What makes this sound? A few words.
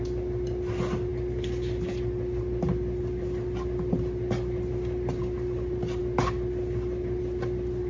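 spatula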